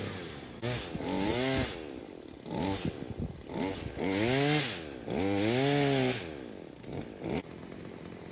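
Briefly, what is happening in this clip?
Chainsaw cutting into the base of a sycamore trunk during felling.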